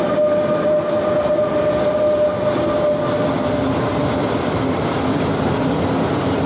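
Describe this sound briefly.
Bombardier Traxx electric locomotive hauling a freight train of open coal wagons past at speed. It grows louder as it approaches.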